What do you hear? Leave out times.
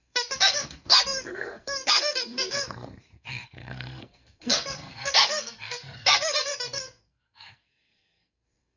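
A pug growling and barking at a squeaky plush hedgehog toy that squeaks again and again in shrill, wavering bursts.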